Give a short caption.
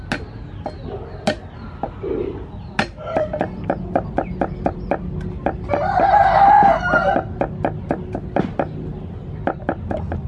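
Cleaver chopping green onion and garlic on a thick wooden chopping block.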